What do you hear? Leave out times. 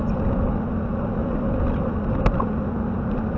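JCB 55Z mini excavator's diesel engine running steadily at working speed, with a higher whine that rises and falls as the machine works.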